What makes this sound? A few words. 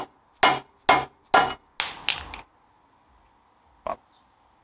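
mallet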